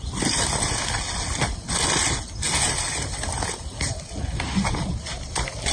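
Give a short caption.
Rocks being shifted and set down on dry ground strewn with twigs and leaves.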